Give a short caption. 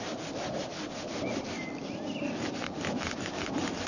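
A piece of rope sawed quickly back and forth between the tines of a hand-carved wooden fork, rubbing the wood as it sands the gaps smooth, in fast regular strokes.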